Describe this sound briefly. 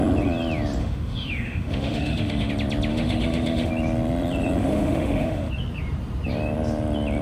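Birds chirping, with repeated downward-sweeping calls and a fast trill.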